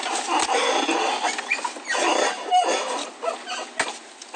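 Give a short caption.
Front suspension creaking and squeaking in irregular bursts while the car turns, with a few sharp clicks, heard from inside the cabin.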